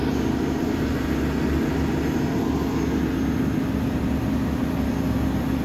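Steady low drone of running machinery, the background noise of a ship's engine room, with a held low hum.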